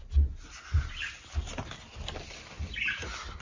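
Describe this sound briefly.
Pages of a hardcover book being flipped through, with paper rustling and flapping, and several dull low thumps from the phone and book being handled.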